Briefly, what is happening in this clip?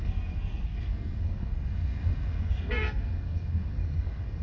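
Steady low rumble of road and engine noise inside a Mercedes-Benz W124's cabin as it pulls through traffic.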